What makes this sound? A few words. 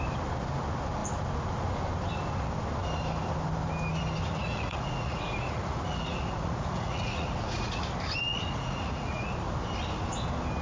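bird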